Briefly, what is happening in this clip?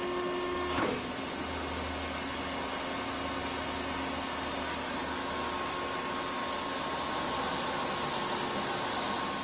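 Durma HAP 30160 175-ton CNC hydraulic press brake running.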